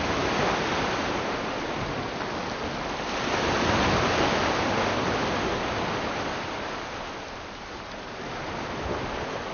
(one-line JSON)
{"title": "牛角聚落, Nangan Township - Sound wave", "date": "2014-10-14 16:45:00", "description": "Sound wave, On the rocky coast\nZoom H6 +Rode NT4", "latitude": "26.17", "longitude": "119.95", "altitude": "11", "timezone": "Asia/Taipei"}